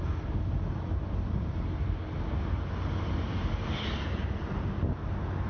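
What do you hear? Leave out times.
Steady low rumble of a moving vehicle driving along a road, engine and road noise.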